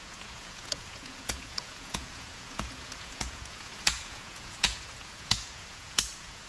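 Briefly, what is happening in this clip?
Long-handled garden hoe chopping into weedy soil.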